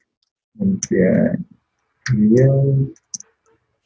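Mostly a man's voice, two short mumbled phrases, with a few faint computer-keyboard key clicks between them as code is typed.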